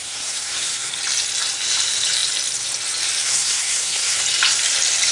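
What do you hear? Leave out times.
Breaded chicken katsu cutlet deep-frying in hot oil in a pan, sizzling steadily.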